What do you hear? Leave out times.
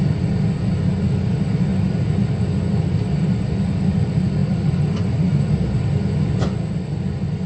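Cabin noise at the front of a Heuliez GX337 battery-electric bus on the move: a steady low rumble, with a faint steady high-pitched whine and a few sharp clicks.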